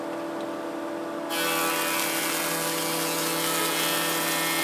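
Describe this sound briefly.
Thickness planer running, its motor humming steadily.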